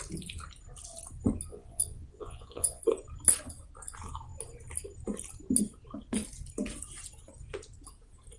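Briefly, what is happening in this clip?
Close-up eating sounds: chewing and wet smacking of the mouth, and fingers squishing and mixing rice against a steel plate, with scattered small clicks, a few of them sharper.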